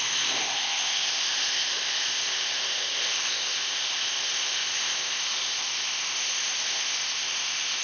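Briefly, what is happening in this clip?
Corded electric hair clippers running steadily as they cut short hair, a continuous buzzing hiss.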